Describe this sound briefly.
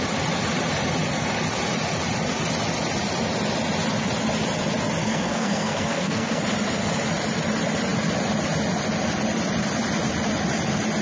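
Small mountain waterfall and stream rushing steadily over rocks and splashing into a pool.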